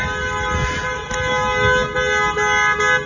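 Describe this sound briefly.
Car horns honking in celebration.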